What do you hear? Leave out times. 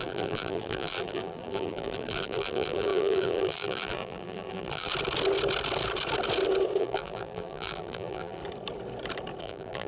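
Giant Trance X0 full-suspension mountain bike rolling fast down dirt singletrack, heard through its bike-mounted camera: the frame and parts rattle and clatter constantly over the bumps, over the noise of the tyres on dirt.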